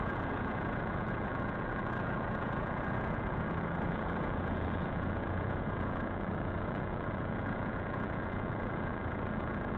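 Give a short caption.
Vehicle engine idling steadily while stopped in traffic at a light, with traffic noise around it.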